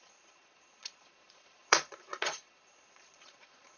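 Scissors cutting a rubber band: one sharp snip about halfway through, with a faint click before it and a few small clicks just after from the blades and handling.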